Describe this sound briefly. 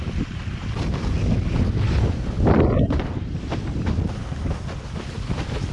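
Strong wind buffeting the microphone over the rushing splash of water along a windsurf board sailing fast through chop.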